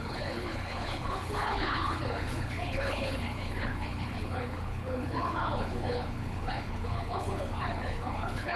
Aly., Ln., Sec., Zhongxiao E. Rd., Taipei City - Ice cream shop
inside the Ice cream shop, Sony PCM D50 + Soundman OKM II